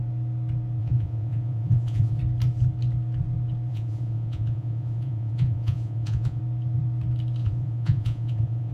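Typing on a computer keyboard, key clicks coming in short bursts, over a steady low electrical hum.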